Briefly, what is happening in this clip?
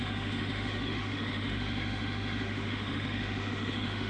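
Supercharged 6.2-litre Hemi V8 of a Dodge Charger Hellcat idling steadily through a freshly installed Corsa Extreme cat-back exhaust, free of exhaust leaks. A few faint clicks sound over it.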